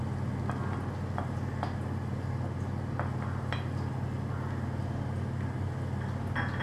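Onions frying in oil in a pressure cooker as garlic-ginger paste is stirred in, with a wooden spoon tapping and scraping against the pot now and then. A steady low hum runs underneath, and there is a brief louder clatter near the end.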